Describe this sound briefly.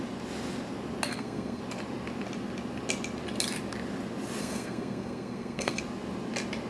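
Light clinks and clicks in short clusters, spaced irregularly, over a steady low hum.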